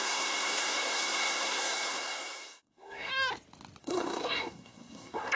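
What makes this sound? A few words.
cat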